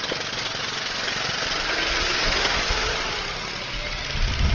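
Motorcycle on the move, heard as a rushing wind noise that swells and eases, then from about four seconds in heavy wind buffeting on the microphone as the bike picks up speed.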